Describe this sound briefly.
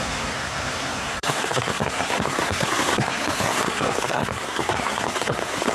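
Rain falling in a forest.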